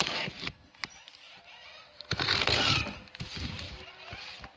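Cardboard boxes being handled and shifted, sliding and scraping against each other in rustling bursts, the loudest about two and a half seconds in.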